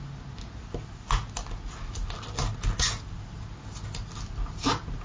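Fingers pressing and rubbing a glossy printed sticker down onto a perspex sheet: a few short taps and brief rustling scrapes, the sharpest about two and a half seconds in.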